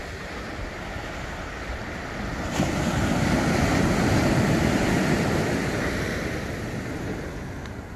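Ocean surf on a beach: a wave breaks about two and a half seconds in, swells to a loud wash and fades away over the next few seconds. Wind rumbles on the microphone throughout.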